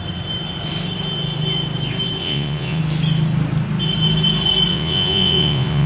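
Outdoor street background: a steady low hum of distant road traffic, with a thin high tone that comes and goes and a few short falling chirps.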